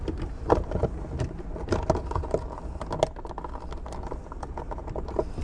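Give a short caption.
Hands pushing a thin LED-strip wire into the gaps of a car's plastic center-console trim: scattered clicks, taps and rustles of wire against hard plastic, with a few sharper knocks.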